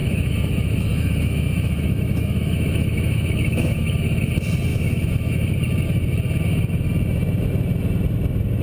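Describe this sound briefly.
Touring motorcycle cruising at highway speed: a steady low engine drone mixed with road and wind noise.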